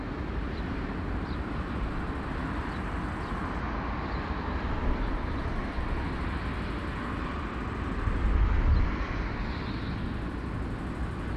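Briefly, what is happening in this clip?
Airbus A340-300 airliner taxiing.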